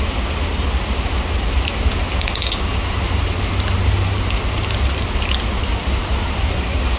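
Cats crunching dry kibble: scattered crisp chewing clicks, with a quick cluster of them about two seconds in, over a steady low rumble.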